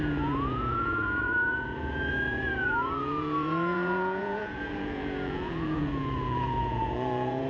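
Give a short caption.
Motorcycle engine ridden hard, revving up and dropping back again and again as the rider accelerates and shifts through the gears.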